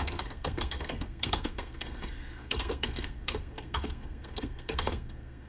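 Computer keyboard being typed on: faint, quick, irregular keystrokes, denser in the first second and thinning out toward the end.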